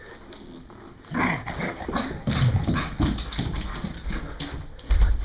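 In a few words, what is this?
dog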